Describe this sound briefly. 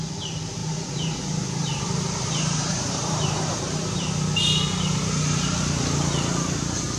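A steady low motor hum, like an engine running nearby.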